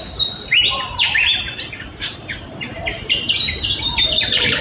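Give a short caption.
Many small birds chirping.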